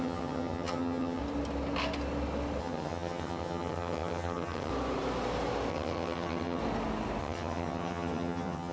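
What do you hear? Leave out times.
Fendt 724 tractor's diesel engine working under load while pulling a reversible plough through stubble. Its pitch drifts up and down as the load changes. There are a few sharp knocks.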